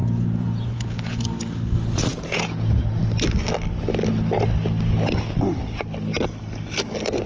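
Irregular sharp knocks and scrapes from about two seconds in, as a pinpointer and a hand digger are handled and soil is worked at a dug hole while a metal-detecting target is recovered. A steady low engine hum runs underneath.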